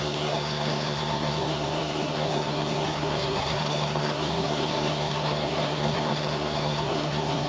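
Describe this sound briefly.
Engine running at a constant speed.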